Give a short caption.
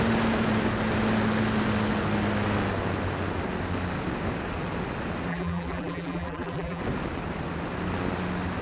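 Wind rushing over the microphone of a camera riding on a Dynam Waco electric RC biplane in flight, with the hum of its electric motor and propeller shifting in pitch as the throttle changes.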